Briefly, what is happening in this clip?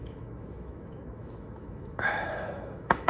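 Eating sounds.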